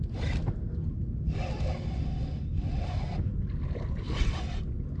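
Lew's spinning reel cranked in about four short bursts, a whirring hiss each time, as a hooked bass is reeled in to the bank.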